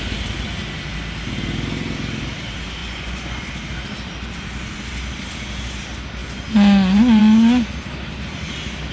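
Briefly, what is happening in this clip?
Road traffic heard from inside a car: a steady low rumble.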